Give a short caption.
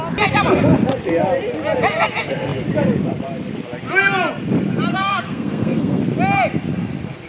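Men's voices shouting across an open football pitch: a few single drawn-out calls.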